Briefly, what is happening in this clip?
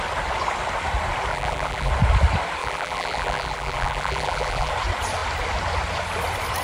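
Mataura River water flowing steadily past a gravel bank, a soft even rush.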